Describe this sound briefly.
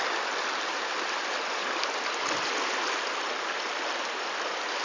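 Firehole River's fast, choppy current rushing steadily.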